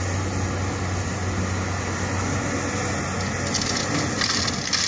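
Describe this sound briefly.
Caterpillar 320C excavator's diesel engine running steadily with a constant low hum.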